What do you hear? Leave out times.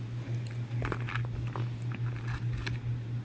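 Foil wrapper crinkling and a hollow chocolate egg's shell cracking as fingers break it open.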